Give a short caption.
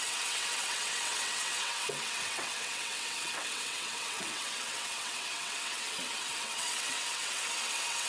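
Sawmill band saw running and cutting through logs: a steady hiss of blade and sawdust over a constant machine whine, with occasional short knocks as logs are shifted on the table.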